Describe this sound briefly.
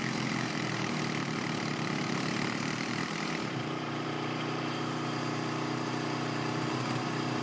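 ATV (four-wheeler) engine running steadily as the quad works its way through a deep mud hole, the engine note holding fairly even throughout.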